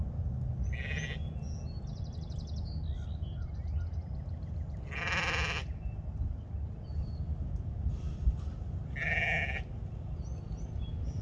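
Painted Desert sheep bleating three times: a faint bleat about a second in, then two loud half-second bleats about five and a half and nine and a half seconds in.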